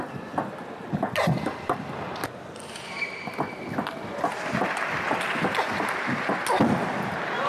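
Table tennis rally: the celluloid ball clicking off bats and table in quick, irregular strikes, with a brief squeak around three seconds in. Crowd noise swells over the last few seconds as the point ends.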